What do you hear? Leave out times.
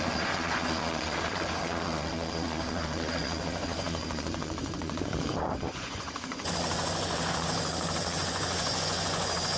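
Bell 206 JetRanger helicopter hovering low, its rotor beat and turbine whine running steadily.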